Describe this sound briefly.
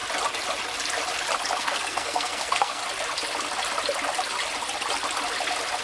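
Small rocky creek running over stones and a low cascade: a steady trickling and splashing of water.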